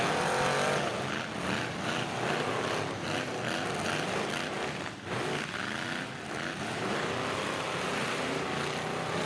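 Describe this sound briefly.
Engines of several full-size pickup trucks revving and running under heavy load, their pitch rising and falling as the trucks ram and push one another in a demolition derby, with a few short thuds of impact.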